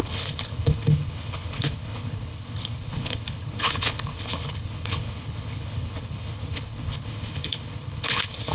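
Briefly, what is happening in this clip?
Trading cards being handled: scattered short scrapes and light clicks as cards are flipped through and slid into a rigid plastic toploader.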